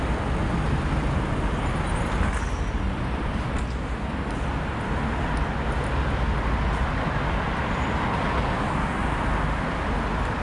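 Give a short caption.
City street traffic.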